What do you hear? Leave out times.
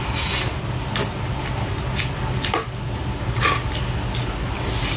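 Metal spoon clicking and scraping against rice on a bamboo plate, with eating noises.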